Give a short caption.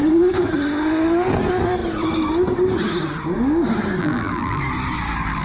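Drift car's turbocharged Nissan RB25DET straight-six held at high revs in a burnout, the revs bouncing up and down again and again over the hiss and squeal of spinning tyres.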